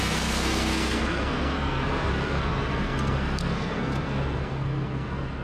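Steady rushing noise with a low hum, from an empty indoor waterpark's running water and ventilation. The hiss eases a little about a second in.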